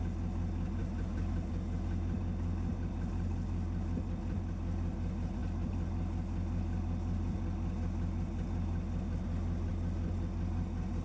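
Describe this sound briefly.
1959 Edsel Ranger's 292 Y-block V8 idling steadily while it warms up from a cold start; the owner says the engine has an exhaust leak.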